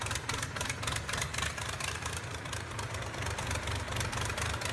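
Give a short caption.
Cold diesel engine, an inline multi-cylinder with its valve cover off and rocker gear exposed.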